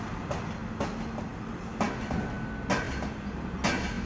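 Irregular sharp knocks and clanks, roughly one a second, several followed by a short ringing tone, from work on the ladder being tied in place. A steady low hum runs underneath.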